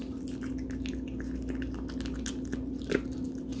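Long-haired Chihuahua puppy eating dry kibble from a stainless steel bowl: faint, quick crunching and small clicks, with one sharper click about three seconds in. The puppy is gobbling its food too fast.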